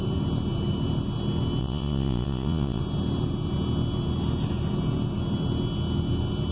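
Steady low rumble inside the cabin of an ENC Axess bus under way, from its Cummins Westport L9N natural-gas engine and Voith automatic transmission, with road noise and no air-conditioning fan running. A faint steady high whine sits over the rumble.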